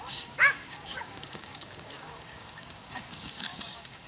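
A dog barks once, loud and short, about half a second in.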